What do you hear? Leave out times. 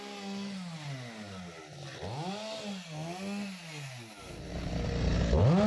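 Stihl chainsaw cutting through the trunk of a felled mango tree, its engine screaming at full throttle under load and dropping back in pitch between cuts.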